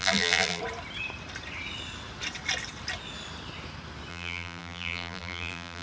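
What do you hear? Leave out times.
Liquid fertilizer pouring from an upended plastic jug into a sprayer's poly tank, a steady trickling pour.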